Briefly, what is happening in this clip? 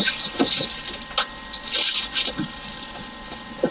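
Clear plastic bags rustling and crinkling with small clicks as bags of diamond painting drills are handled and packed into a bigger bag.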